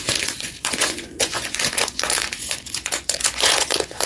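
Thin plastic packaging crinkling as it is handled, a steady run of small crackles.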